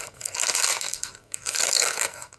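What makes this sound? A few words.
shrink wrap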